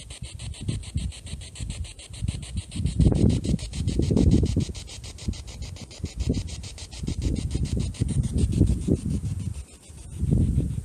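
Spirit box sweeping through radio stations: a fast, even chopping of static, with irregular louder bursts of low noise over it.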